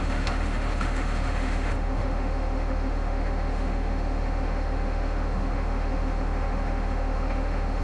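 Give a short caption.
John Deere 1025R sub-compact tractor's three-cylinder diesel engine running steadily at an even speed.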